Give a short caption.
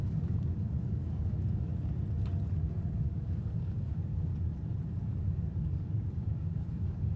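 Boeing 787-9 on its takeoff roll, heard from inside the cabin: its GEnx engines at takeoff thrust and the airframe and wheels rumbling down the runway.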